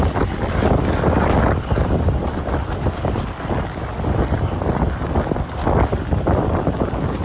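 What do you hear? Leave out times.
Wind buffeting the microphone on a moving motorbike, over the rumble of the bike running down a cobblestone street.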